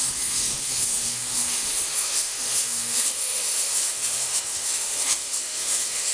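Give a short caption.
Super Stock pulling tractor's turbocharged diesel engine running flat out under load while hauling the weight sled.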